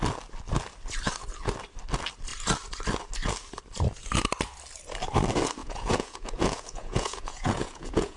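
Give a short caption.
Close-miked crunching and chewing of frozen ice bars.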